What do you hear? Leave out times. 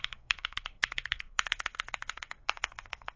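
Fast typing on a modded Monsgeek M1W mechanical keyboard. It has lubed Gateron Baby Raccoon linear switches, a polycarbonate plate, case, plate and PE foam, a tape mod, and Keychron cherry-profile keycaps.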